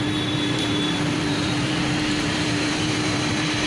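Steady background drone: an even hiss with one constant low hum, unchanging throughout, with a small click near the end.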